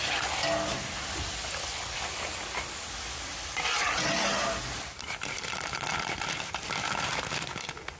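Potato chips deep-frying in hot oil in a large iron karahi, sizzling steadily while a perforated metal skimmer stirs through them. The sizzle grows louder about three and a half seconds in, followed by a run of sharp crackles and scrapes.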